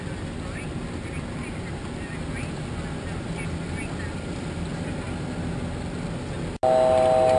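Steady cockpit noise of a Bombardier Challenger 605 business jet in flight: a low rumble of airflow and engines. Near the end the sound cuts out sharply, and a louder steady tone of several pitches follows for about a second.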